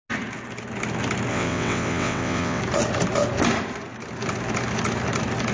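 Scale-model Briggs double side-shaft hit-and-miss gas engine running on propane, starting about half a second in: its valve gear and latch clicking steadily while it coasts, then three sharp firing pops in quick succession about two and a half seconds in, and another cluster beginning at the end. It is set to fire on the second compression stroke when the latch-out releases.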